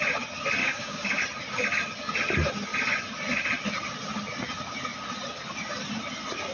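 Forest insects calling: a rhythmic pulsed buzz repeating about twice a second that fades out about four seconds in, over a steady faint high hum. One dull thump about two and a half seconds in.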